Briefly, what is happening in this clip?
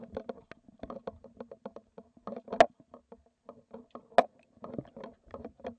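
Underwater camera in a waterproof housing being lowered into the sea: irregular muffled knocks, clicks and water sloshing against the housing, with a faint steady hum underneath.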